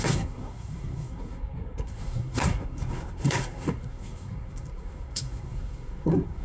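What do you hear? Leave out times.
Cardboard card box being opened and handled with gloved hands: a dozen or so scattered sharp taps and knocks of box and packaging, over a steady low hum.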